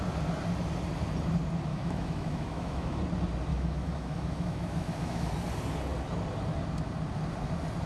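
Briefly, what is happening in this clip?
Street traffic with motor vehicle engines running as a steady low rumble.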